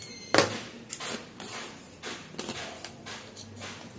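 Sharp clicks and knocks of kitchen items being handled, the loudest about half a second in and a few fainter ones after.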